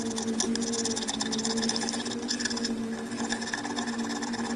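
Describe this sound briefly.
Small needle file scraping in quick strokes over cured Milliput epoxy putty in a chip on a ceramic plate's rim, filing the fill down flush with the glaze.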